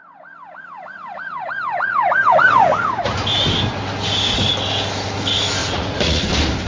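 Emergency vehicle siren in a fast yelp, its pitch rising and falling about three times a second and growing louder. About halfway through it gives way to a loud rushing hiss over a low hum.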